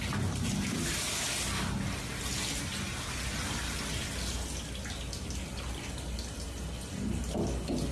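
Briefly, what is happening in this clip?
Handheld shower head spraying water onto a dog's coat.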